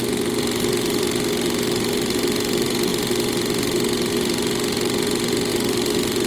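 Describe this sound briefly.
A steady, unchanging machine-like drone made of several held tones over a hiss, with no break or change in level.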